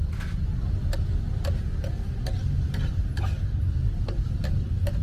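Metal spatula clinking against a large flat steel tawa griddle while beans fry and are stirred on it, sharp taps about twice a second, over a steady low rumble.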